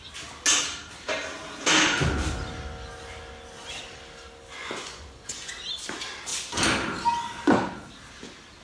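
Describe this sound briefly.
Weight plates being loaded onto a barbell: a few loud metallic clanks.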